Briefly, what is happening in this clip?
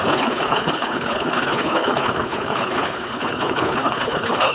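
Heavy rain pouring down onto a concrete driveway: a steady, even hiss of downpour that holds throughout.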